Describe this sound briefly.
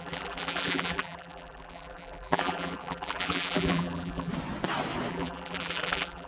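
Bright Star 'Road Rage' 72-shot fireworks cake firing a steady series of shots.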